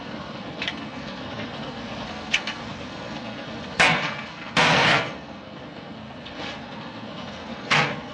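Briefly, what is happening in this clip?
A steady rushing background noise broken by a few loud, sudden bangs.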